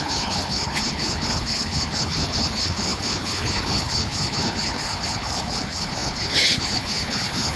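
Insects chirping in a steady chorus that pulses about four times a second, over a low outdoor rumble. A brief burst of noise comes about two-thirds of the way through.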